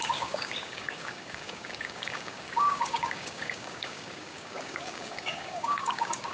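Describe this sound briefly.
Thick massaman curry simmering in a pan.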